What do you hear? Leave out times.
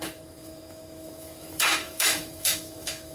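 Plastic bench scraper chopping dough, its edge knocking on the table in a string of sharp separate clicks.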